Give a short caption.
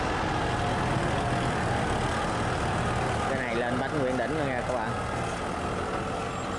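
Kubota M6040 tractor's four-cylinder diesel engine running steadily under load while pulling a disc plough through dry soil.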